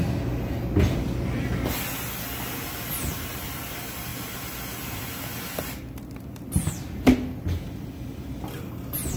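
Automatic screen-printing press working: a steady hiss of air for about four seconds that cuts off suddenly, then several sharp mechanical clunks and clicks from the squeegee carriage.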